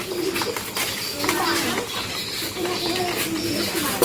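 Distant voices in a low murmur over a steady high chirring of crickets, with scattered light clicks and rustles from food being handled and wrapped at the stall.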